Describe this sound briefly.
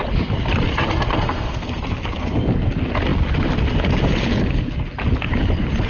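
Wind buffeting the action camera's microphone over the rumble and rattle of a Trek Remedy 7 full-suspension mountain bike rolling fast down a dirt trail, with irregular knocks from the rough ground.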